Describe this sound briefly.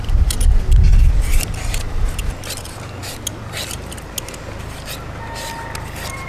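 Hand potato peelers scraping skins off raw potatoes: a string of small scrapes and clicks.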